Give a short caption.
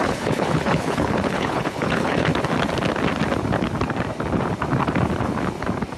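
Steam locomotives 3016 and 3642 running side by side at speed: a steady rush of exhaust, wheels and rails with wind noise on the microphone.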